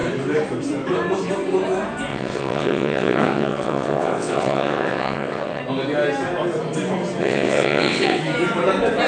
Contades, Strasbourg, France - LaTaverneFrançaise
dans le bar LaTaverne à Strasbourg le 18 Mars 2014 au soir
18 March 2014